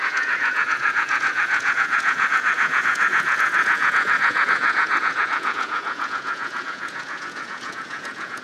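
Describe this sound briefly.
Steam-locomotive chuffing from a Bachmann Thomas the Tank Engine model's Loksound 5 micro DCC sound decoder, played through its small onboard speaker while the model runs.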